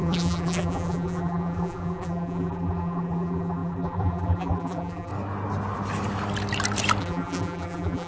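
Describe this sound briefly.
A hand working in wet mud and muddy water in a dug hole: squelching, sloshing and dripping, with several sharper splashes.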